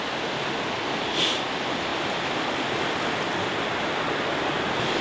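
Steady rush of creek water flowing over a riffle, an even noise with no rise or fall.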